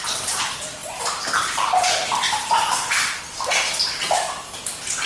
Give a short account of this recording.
In a two levels pit between the grey level and the red level (coulours of stones), the sound of water.